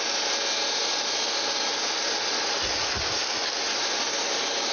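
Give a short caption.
Surface grinder's abrasive wheel grinding a metal straight edge on a very light finishing pass, fed down a couple of tenths and throwing sparks: a steady grinding hiss.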